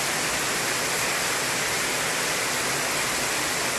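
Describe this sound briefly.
Heavy tropical downpour falling steadily on foliage and a sheet-metal roof.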